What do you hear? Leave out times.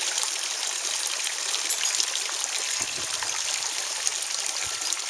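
Water trickling steadily into a backyard pond.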